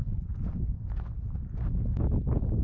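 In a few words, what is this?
footsteps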